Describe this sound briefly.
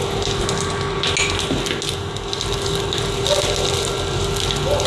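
Cumin and crushed coriander seeds frying in hot oil in a pan, a low sizzle scattered with sharp crackles and pops as they are stirred. A steady hum runs underneath.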